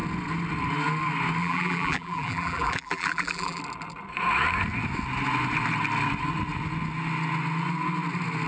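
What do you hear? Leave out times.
Gaui 500X quadcopter's electric motors and propellers whirring steadily, heard from on board.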